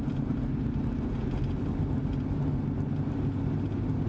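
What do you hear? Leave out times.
Car driving at a steady cruising speed, heard inside the cabin: a constant low engine drone and tyre rumble that holds level throughout.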